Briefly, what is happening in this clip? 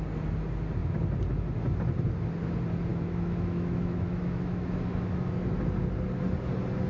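Stage-2-tuned VW Polo 1.2 TSI turbo petrol engine with DSG gearbox, heard from inside the cabin, accelerating hard from a launch.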